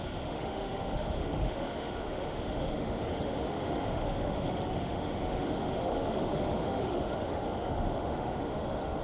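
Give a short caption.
Sea surf washing over a coastal rock ledge: a steady, rough rush of water with no clear breaks.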